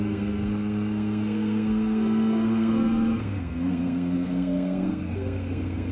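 Triumph Trident 660's inline three-cylinder engine running under way, its note climbing slightly. About three seconds in, the pitch and level drop suddenly, and the engine then holds a steady, lower note.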